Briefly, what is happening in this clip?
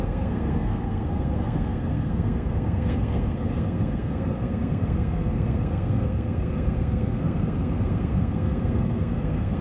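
Steady roar of an airliner's wing-mounted turbofan engines and rushing airflow, heard inside the passenger cabin in flight: a deep, even rumble with faint steady engine tones above it.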